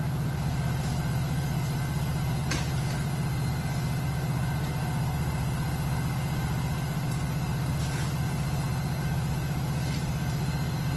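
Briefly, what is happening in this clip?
Diesel passenger locomotive idling at a steady engine speed, a constant low drone that does not rise or fall.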